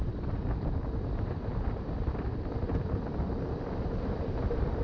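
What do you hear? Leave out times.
Rhaetian Railway train running steadily, heard from an open window with wind buffeting the microphone.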